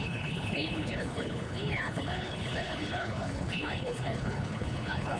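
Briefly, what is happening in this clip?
A woman talking over a constant rumble of road traffic.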